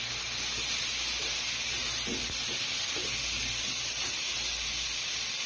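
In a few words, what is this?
frying food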